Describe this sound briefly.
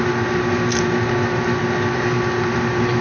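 A steady background hum made of several constant pitches.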